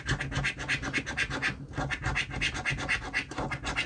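A coin scratching the latex coating off a paper scratchcard in quick, rhythmic back-and-forth strokes, with a brief pause about two seconds in.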